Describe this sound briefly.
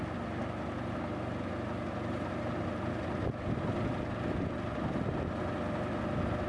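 Yanmar mini combine harvester running while it cuts standing grain: a steady engine drone mixed with the noise of its cutting and threshing machinery, growing a little louder as the machine comes closer.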